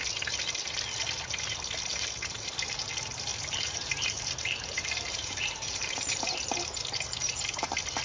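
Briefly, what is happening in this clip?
Food sizzling in hot oil in a small wok.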